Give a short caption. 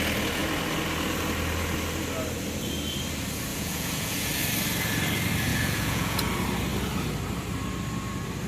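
Road traffic passing along a roadside.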